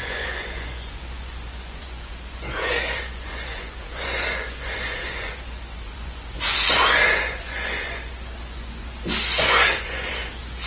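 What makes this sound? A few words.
breathing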